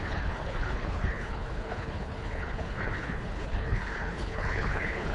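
Crows cawing repeatedly in short calls, over a steady low rumble of wind and water.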